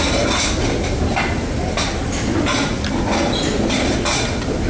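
Metal serving tongs clinking against stainless steel buffet pans as food is picked up, a series of about seven sharp clinks over a steady low background noise.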